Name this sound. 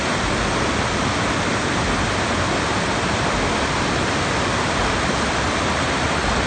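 creek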